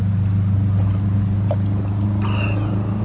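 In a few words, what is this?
drone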